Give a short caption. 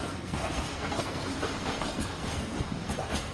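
Container freight train rolling past, its wagon wheels clattering steadily over the rail joints.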